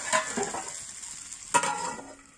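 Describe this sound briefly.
Rice-flour ghavne batter sizzling on a hot iron pan over a wood fire, the sizzle slowly fading.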